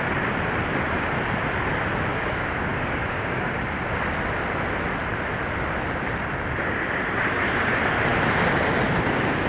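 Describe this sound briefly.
Steady rushing of airflow over the onboard camera of a Bixler 2 foam RC plane gliding with its motor cut out by a flat battery, with a thin steady high tone underneath.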